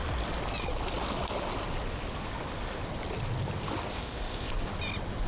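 Calm sea water washing gently against the rocks of a stone jetty, a low, even wash, with a single sharp click about one and a half seconds in.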